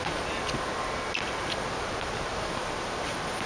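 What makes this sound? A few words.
clicks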